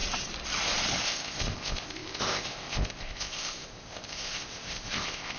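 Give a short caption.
Rustling and crinkling handling noise with several sharp knocks or snaps.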